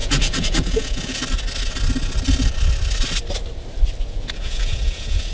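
Hand sanding a fiberglass boat transom with 80-grit sandpaper: rapid back-and-forth scratching strokes, about six a second, that stop about half a second in, followed by lighter, irregular scraping and rubbing as a hand works over the sanded surface.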